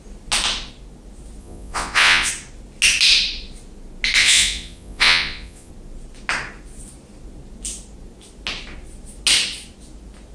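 Finger knuckles and wrist joints being cracked on purpose by pressing and bending interlaced hands: a series of about a dozen sharp pops, several in quick pairs, the loudest between two and four seconds in. This is joint popping that, in his view, releases tension in the joints.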